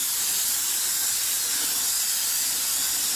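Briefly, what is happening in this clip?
Gravity-feed compressed-air paint spray gun hissing as the trigger is pulled.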